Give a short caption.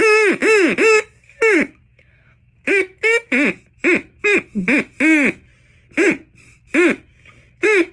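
Drinking-straw reed whistle blown in a run of reedy notes.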